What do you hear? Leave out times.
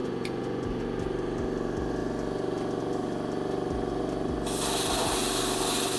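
Air compressor running steadily with a steady mechanical drone.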